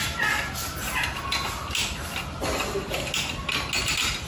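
Small steel parts clicking and clinking as they are handled: U-bolts, nuts and a clamp plate being fitted by hand where a four-leaf spring sits on an axle's spring pad. The clicks are irregular, with a few close together near the end.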